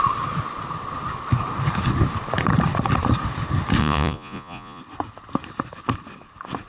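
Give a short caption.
Sea surf washing against a rocky shore.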